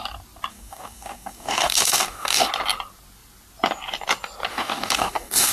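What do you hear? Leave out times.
Fingers handling a small plastic Happy Meal toy: a run of light plastic clicks and taps.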